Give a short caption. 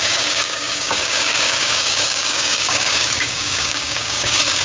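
Diced red onion sizzling steadily in hot olive oil in a stainless steel pan, stirred with a wooden spatula that clicks now and then against the pan.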